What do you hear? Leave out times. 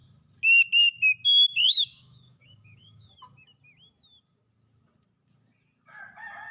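Oriental magpie-robin singing.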